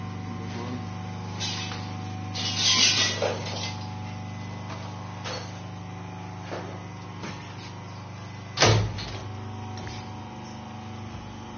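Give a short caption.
Hydraulic injection-moulding machine for water-gallon caps running.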